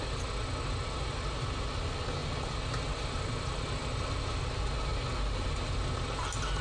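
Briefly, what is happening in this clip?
Mother cat purring steadily while her newborn kittens nurse.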